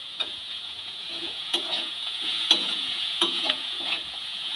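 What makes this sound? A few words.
stirring in pan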